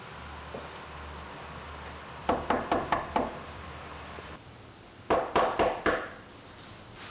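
Knuckles knocking on a front door: two rounds of about five quick knocks, the second round a couple of seconds after the first. A low steady hum sits under the first round and stops before the second.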